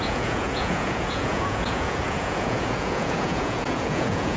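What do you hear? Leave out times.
Floodwater surging up out of a street manhole and rushing along a flooded road in a storm, a steady loud rush of water.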